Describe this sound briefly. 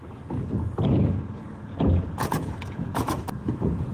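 Pneumatic framing nailer firing nails into wood studs and plates, mixed with knocks of lumber being set down and shifted: irregular sharp bangs throughout.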